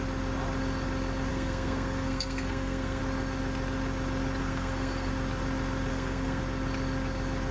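An engine running steadily at constant speed, with a steady pitched hum over it and a few light clinks.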